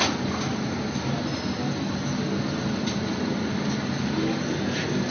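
Rational whitefficiency combi oven running while it bakes, its convection fan giving a steady hum and rush, with a few faint clicks.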